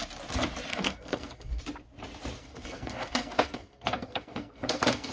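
Cardboard display box with a clear plastic window being handled and turned over: a quick, irregular run of taps, clicks and scrapes of cardboard.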